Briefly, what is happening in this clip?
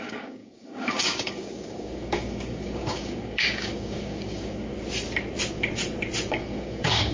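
Scattered knocks and clicks of dishes and utensils handled on a kitchen counter.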